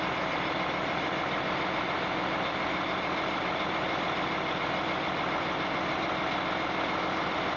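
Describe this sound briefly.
Lorry-mounted crane truck's engine running steadily to drive the crane's hydraulics as it lifts a load, a constant hum with no breaks.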